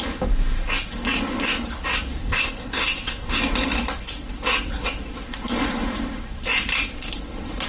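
Hair-cutting scissors snipping through a section of long hair held between the fingers: about a dozen short snips at an uneven pace, with two or three coming close together near the end.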